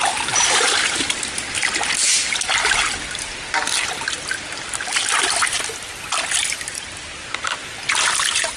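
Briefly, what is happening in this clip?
Hands splashing and sloshing in shallow muddy stream water while gathering freshwater snails.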